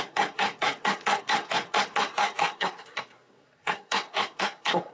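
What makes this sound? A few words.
hammer and punch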